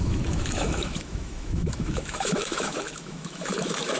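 Irregular water splashes as a hooked fish thrashes at the surface of a lake and a landing net is dipped in to scoop it, with a loud splash right at the start.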